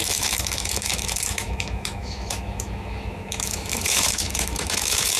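Packaging crinkling and rustling as the next item is unwrapped by hand, in busy irregular crackles with a short quieter pause in the middle.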